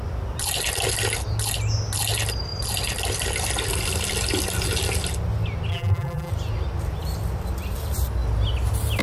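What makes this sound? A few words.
wood knock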